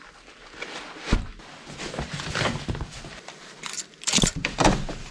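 Rustling, crinkling and knocking of clothes and running gear being packed into a backpack, with irregular handling clicks that grow louder and busier near the end.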